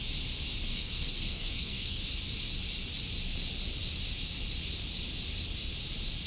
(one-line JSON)
{"title": "汴洲公園, Taoyuan Dist. - in the park", "date": "2017-07-27 06:50:00", "description": "in the park, Cicada cry, Face funeral home, traffic sound", "latitude": "25.02", "longitude": "121.32", "altitude": "118", "timezone": "Asia/Taipei"}